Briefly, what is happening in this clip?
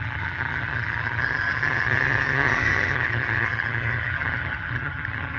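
Dirt-track race car's engine heard from inside the cockpit, running continuously as the car laps the oval.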